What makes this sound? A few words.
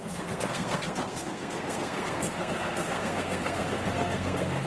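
steam locomotive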